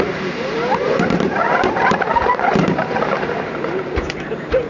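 Daytime aerial fireworks: a run of sharp firework bangs, with a quick cluster of reports about a second in and another near three seconds, and fainter pops later.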